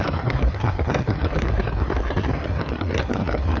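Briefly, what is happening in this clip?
Steady wind rush buffeting the microphone of a motorcycle moving at road speed, heaviest in the low rumble, with no distinct engine note or separate events standing out.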